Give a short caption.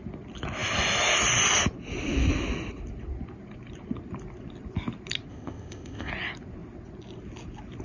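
A person chewing breaded chicken strips dipped in ketchup close to the microphone: crunching and wet mouth clicks throughout.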